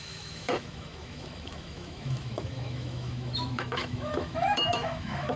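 Sliced lemongrass sizzling as it fries in oil in a non-stick frying pan, while a spatula stirs it, knocking and scraping against the pan. The knocks come one after another in the second half.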